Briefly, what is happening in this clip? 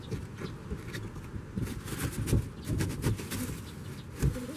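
Irregular crackling and clicking of plastic: twin-wall polycarbonate roofing sheets and their protective film flexing and crinkling under a person working from a wooden plank laid across them.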